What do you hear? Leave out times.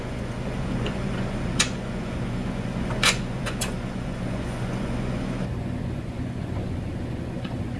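Scattered metal clicks and clinks of bolts and tools over a steady low hum.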